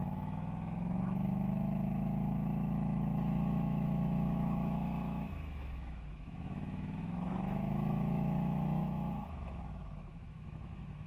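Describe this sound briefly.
Polaris quad's engine under throttle on a trail.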